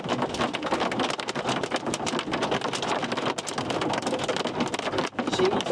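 Hailstones pelting a moving vehicle: a dense, unbroken clatter of many small hits.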